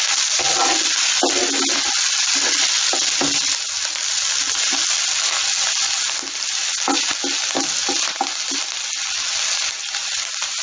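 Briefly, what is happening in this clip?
Chopped onions, green chillies and curry leaves sizzling steadily in hot oil in a nonstick pan, with a wooden spatula scraping and stirring them every so often, the onions frying toward light brown.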